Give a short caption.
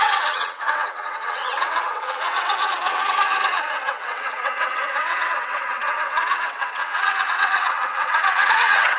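Redcat Gen8 1/10-scale RC rock crawler's electric motor and gear drive whining while it crawls over rocks, the pitch wavering up and down with the load.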